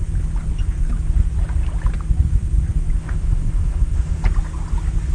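Wind rumbling on the microphone aboard a sailboat under sail, with small scattered splashes of water along the hull.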